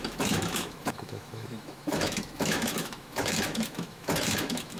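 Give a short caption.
Heavy-duty industrial leather sewing machine stitching in short, uneven runs, a sharp clack with each stroke of the needle.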